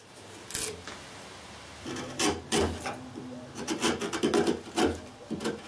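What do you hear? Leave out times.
Hand tools working a cherry branch: a series of separate scraping and paring strokes as a saw and chisel take off stubs and bark.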